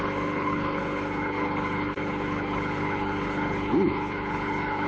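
Steady machine hum with several tones held at an even level throughout, and one short chirp-like sound that rises and falls in pitch about four seconds in.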